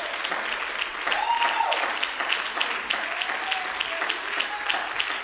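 Church congregation clapping in a steady rhythm, about three claps a second. A few voices call out over the clapping.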